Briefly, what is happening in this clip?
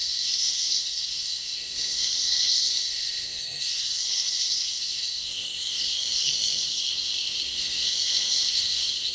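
Recorded cicadas singing, high-pitched.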